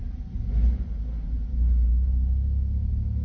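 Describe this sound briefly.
Car driving slowly on a rough dirt road, heard from inside the cabin.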